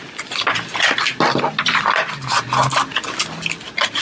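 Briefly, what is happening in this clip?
Paper handling: a card-stock postcard sliding into a kraft paper envelope, with irregular rustles, scrapes and light taps on a desk as the envelope is handled and pressed flat.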